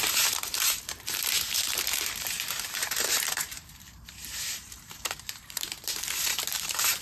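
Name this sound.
plastic bag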